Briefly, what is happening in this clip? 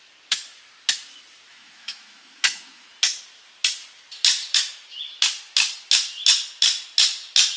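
A cicada calling.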